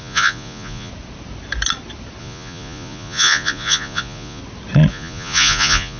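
Scattered light clicks and taps of a die-cast metal Dinky Toys Daimler ambulance being turned over in the fingers and set down among other metal toy cars, with a soft thump about four and a half seconds in and a quick cluster of clicks just after.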